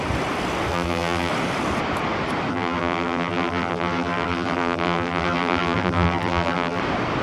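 Wind blowing over the microphone, with a steady wash of sea surf underneath. Low gusts buffet the microphone a couple of times.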